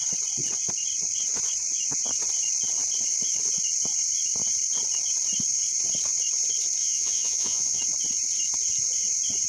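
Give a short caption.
Chorus of night insects such as crickets.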